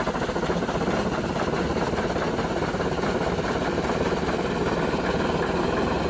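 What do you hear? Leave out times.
Steam rotary snow blower R12 at work: rapid exhaust beats from its steam engine.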